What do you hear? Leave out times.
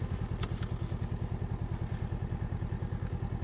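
Honda CB500X's parallel-twin engine idling steadily at standstill, with an even low pulse, and a few light clicks over it.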